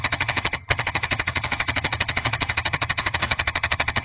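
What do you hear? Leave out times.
Paintball markers firing in fast, continuous strings of shots.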